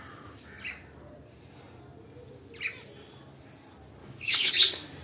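Budgerigars calling: two short, quiet chirps, then a loud, harsh burst of squawking chatter about four seconds in.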